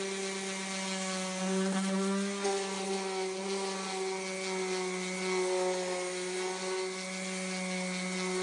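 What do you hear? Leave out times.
Bauer random orbital sander running steadily against plywood, with a steady humming pitch.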